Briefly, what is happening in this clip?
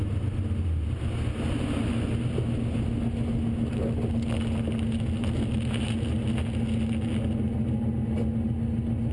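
Nissan 240SX driving, heard from a camera mounted low on the car's side: a steady engine note under constant road and wind noise.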